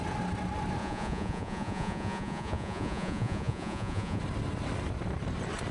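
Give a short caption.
Go-kart engine running hard under throttle.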